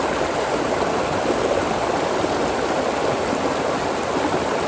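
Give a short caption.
A stream of water flowing over and between rocks, a steady, even babble.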